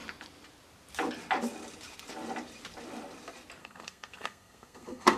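Scattered clicks and knocks of hand-moving the stopped lathe's carriage and dial gauge along a test bar held in the three-jaw chuck. There is a cluster of knocks a little over half a second in and a sharp click near the end.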